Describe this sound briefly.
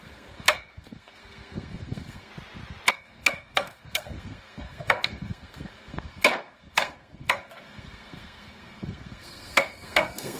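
Wooden mallet striking a wood chisel that is chopping notches into a timber board.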